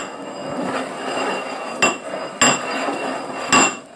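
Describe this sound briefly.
Two upside-down ceramic bowls being slid and shuffled around on a wooden tabletop. Their rims scrape against the wood, with five sharp knocks as they are set down or bump each other.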